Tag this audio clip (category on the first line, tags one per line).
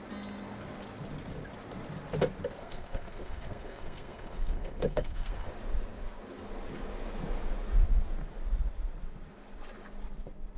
Soundscapes > Nature
storm
sea
weather
nature
rocks
field-recording
beach
water
rain